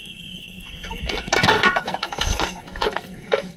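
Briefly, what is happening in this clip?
Water splashing and sloshing as a person wades through shallow floodwater, pushing an aluminium pot along the surface.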